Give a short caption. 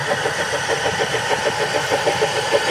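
Narrow-gauge steam locomotive drawing nearer.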